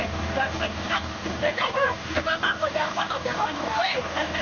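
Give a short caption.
Several women's voices talking over one another, with a steady low engine-like hum underneath.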